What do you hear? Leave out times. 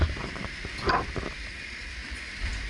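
Lynton & Lynmouth Cliff Railway's water-balanced funicular car running into its station: scattered clicks and knocks over a steady hiss.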